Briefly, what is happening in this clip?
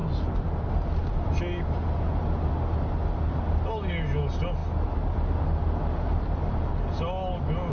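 Steady low drone of a Land Rover Discovery 2 at cruising speed, engine and tyre noise heard from inside the cabin. Short stretches of a voice or pitched sound come and go over it.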